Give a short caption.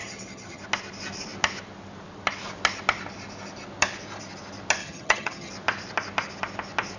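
Chalk writing on a chalkboard: a string of short, irregular taps and scratches as letters are written.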